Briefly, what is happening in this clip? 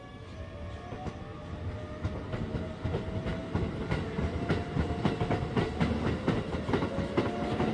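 Keikyu electric train accelerating away from a stop. The whine of its GTO VVVF inverter climbs steadily in pitch in several tones, while the wheel clatter over the rail joints grows quicker and louder.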